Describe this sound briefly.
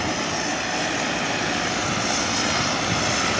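Tracked rice tractor's diesel engine running steadily under load as it pulls a rotary puddler through a flooded rice paddy, growing louder as it comes closer. A few brief thumps stand out.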